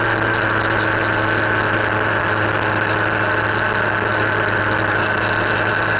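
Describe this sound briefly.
Motorcycle engine running at road speed under a steady rush of wind and road noise.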